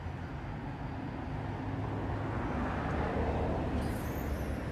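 Road traffic: a steady low rumble of motor vehicles, with one vehicle passing that swells in loudness about two and a half to three and a half seconds in and then fades.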